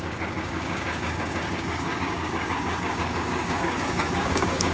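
Small boat engine idling steadily with an even low throb. A few sharp clicks near the end.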